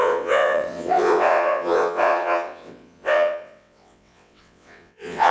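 Shelter dogs barking in a quick, repeated run for about four seconds. After a short lull, more barks come near the end.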